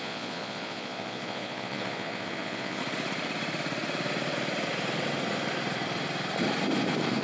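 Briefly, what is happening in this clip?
Motorcycle engine running while riding through city streets, its note rising and falling with the throttle.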